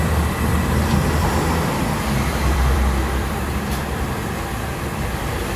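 Oil sizzling in a large wok of deep-frying banana fritters, a steady hiss over a low rumble.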